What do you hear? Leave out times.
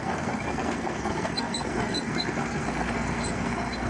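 Crawler bulldozer's diesel engine running under load as it pushes soil.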